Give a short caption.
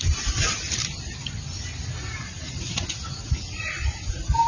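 Macaques moving and rummaging in dry leaf litter.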